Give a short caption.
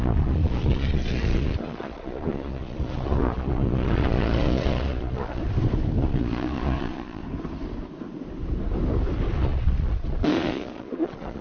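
Wind buffeting the microphone during a snowboard run, with the snowboard's edge scraping and hissing over packed snow as it carves, the noise rising and falling in waves.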